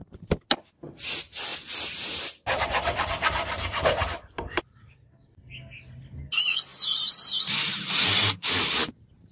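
Hand filing on a metal sword crossguard in several short passes with pauses between them, one passage made of quick even strokes. Near the end, a louder stretch carries a wavering high squeal.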